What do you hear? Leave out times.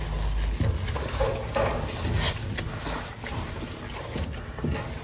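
Hands scrubbing a Yorkie puppy's soapy wet coat in a plastic tub of bath water: faint wet rubbing and sloshing.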